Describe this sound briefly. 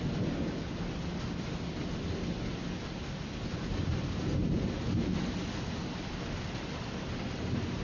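Heavy rain pouring onto wet pavement, a steady hiss, with thunder rumbling low beneath it in swells.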